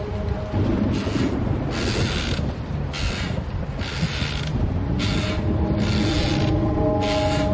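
A low rumbling drone with steady held tones, overlaid by a rasping, creaking stroke that repeats about once a second.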